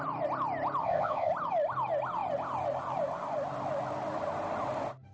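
Ambulance siren sounding a fast yelp: quick rising sweeps repeating about three times a second. It cuts off suddenly near the end.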